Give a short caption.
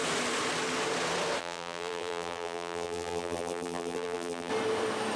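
An EP09 electric locomotive and its passenger carriages rolling past along a station platform.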